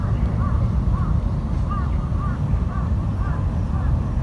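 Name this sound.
otter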